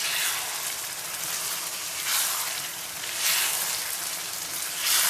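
A wooden spoon stirring rice through bubbling, sizzling liquid in a frying pan, with several swells as the spoon sweeps round. The rice water is nearly absorbed.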